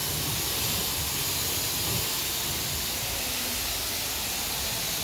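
Pressure-washer wand spraying water onto a car at a self-service car wash: a steady, even hiss of high-pressure spray.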